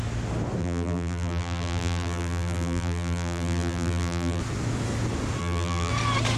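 Steady low drone of a full-size motorboat's engine under way, with wind buffeting the microphone and water rushing past the hull. The sound cuts off abruptly to silence about a second before the end.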